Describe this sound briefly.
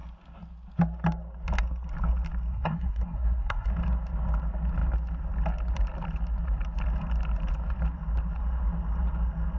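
Mountain bike rolling downhill on a dirt and gravel trail, heard through an action camera.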